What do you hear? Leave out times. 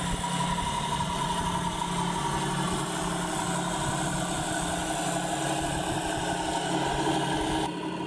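1:6 scale radio-controlled T-34 tank models driving, with a steady engine-like drone and a higher whine over the uneven clatter and rumble of the tracks.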